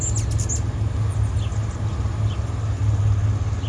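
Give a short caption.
Hummingbirds chipping: a few short, very high chirps.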